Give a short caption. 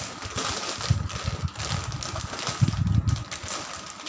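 Clear plastic poly bag crinkling and rustling as hands open it and pull a folded denim kurti out, with soft handling thumps.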